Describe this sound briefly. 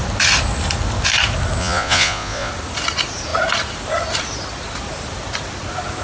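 A garden hoe chopping into loose soil in a few separate strokes.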